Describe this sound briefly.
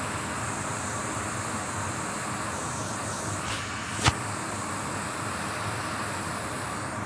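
Steady airy hiss of a hot air rework station blowing on a logic board to reflow a newly placed capacitor and inductor.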